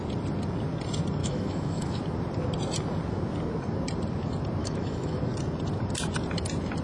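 Scattered small metallic clicks and ticks as the rope and hardware of a Capital Safety R250 rescue-descent device are handled, with one sharp click about six seconds in. Under them runs a steady low rumble of wind on the microphone.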